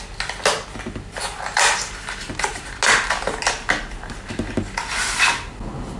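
Thin cardboard packaging being handled and opened: a few sharp scrapes and snaps as the end flap of a slim card box is pulled open, the loudest about three seconds in. A longer rustle follows a little after five seconds, as a sheet-mask sachet slides out.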